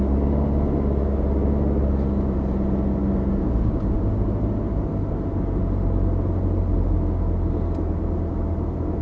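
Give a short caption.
Car engine and road noise from a car driving slowly.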